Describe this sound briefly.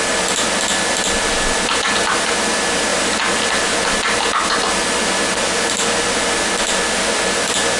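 Computer keyboard keystrokes and mouse clicks, irregular single clicks and a few short clusters, over a steady background hiss.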